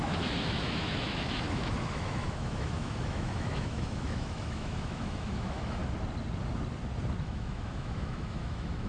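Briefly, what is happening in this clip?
Cessna 180's engine and propeller running at steady power on a low landing approach, under heavy wind rush on a wing-mounted camera.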